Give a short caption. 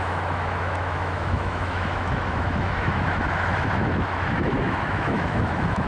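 Diesel engine of a stabled Loram rail grinder idling, a steady low hum.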